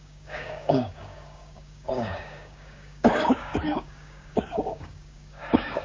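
A man coughing and groaning in five short bursts, about one a second, his voice falling in pitch in each, over a faint steady low hum.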